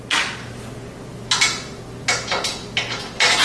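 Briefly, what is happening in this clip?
About six sharp clicks and ticks of a screwdriver working T20 Torx screws out of a Corvette rear window surround.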